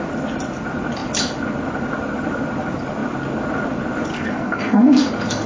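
Orange juice trickling from a plastic jug into a measuring spoon and dripping into a glass bowl of cornstarch, faint. Near the end, a quick clatter as the measuring spoons are set down on the table.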